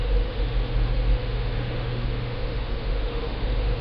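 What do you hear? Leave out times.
Room tone: a steady low hum with a faint, constant higher tone running through it and no other events.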